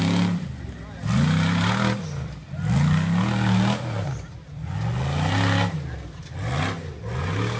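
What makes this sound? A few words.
buggy engine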